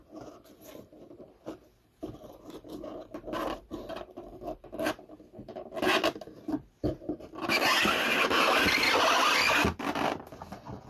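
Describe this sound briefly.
Packaging and boxes being handled and set down: scattered rustles, taps and clicks.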